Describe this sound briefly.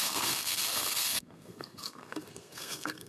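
Cooking over a wood-fired barrel stove: many short, sharp knife strokes on a wooden cutting board, and bursts of loud sizzling as food goes into the hot wok.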